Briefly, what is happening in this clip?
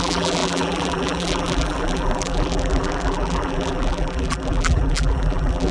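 Small surf waves breaking and washing on a sand beach, with wind buffeting the microphone in a steady low rumble.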